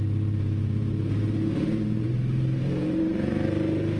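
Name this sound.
car exhaust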